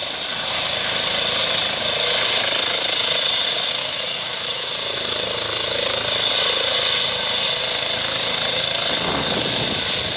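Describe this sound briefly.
Eurocopter EC135 P2 helicopter lifting off and climbing away under full power. Its twin turboshaft engines and Fenestron tail fan give a steady high whine over the rotor noise.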